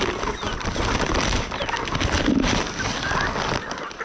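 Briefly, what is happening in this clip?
A flock of brown hens clucking and calling as they crowd in to feed.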